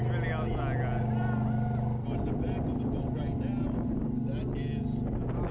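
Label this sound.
boat engine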